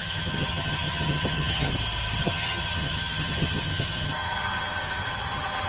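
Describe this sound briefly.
Newen Epoc CNC valve seat machine cutting an exhaust valve seat in a Gas Gas 450 FSE cylinder head.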